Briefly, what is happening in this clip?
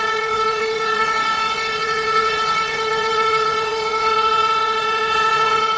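A fire engine's warning signal sounding one loud continuous tone, held at a single steady pitch without rising or falling.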